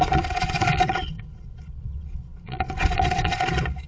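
A great tit scratching and pecking inside a wooden nest box while it works at the first nesting material. It comes as two bursts of rapid scratching and tapping, each about a second long.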